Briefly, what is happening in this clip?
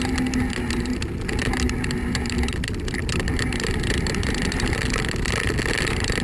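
Bicycle tyres rolling over a gravel and dirt path: a steady crunching rumble dotted with many small clicks and rattles.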